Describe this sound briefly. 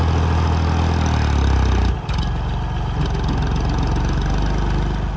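Massey Ferguson backhoe loader's engine running while the front loader pushes dirt.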